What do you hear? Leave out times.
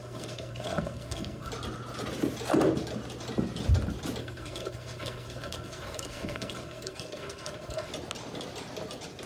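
Mechanical cuckoo clock ticking as it hangs on the wall, with handling noises from a hand on the clock case.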